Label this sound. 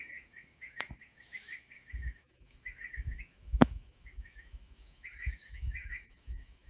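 applause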